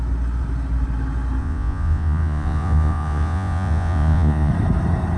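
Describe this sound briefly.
Engine of a tracked rice-hauling carrier loaded with sacks, running steadily.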